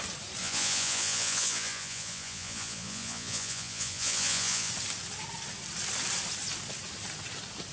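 Rustling of dry leaf litter under footsteps, in a few bursts about a second long, the first being the loudest.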